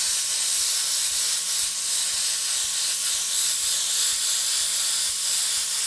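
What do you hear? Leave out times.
Iwata HP-CS Eclipse gravity-feed airbrush spraying, a steady hiss of compressed air and atomised paint with small swells in strength.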